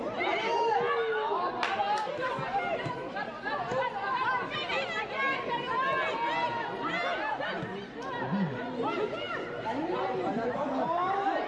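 Many voices chattering and calling out at once around a football pitch, with a couple of sharp knocks a little over one and a half seconds in.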